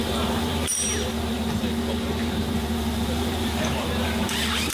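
A steady low mechanical hum with background voices. Near the end comes a burst of high rattling from a battery impact wrench on the centre-lock wheel nut of a Pagani Huayra R.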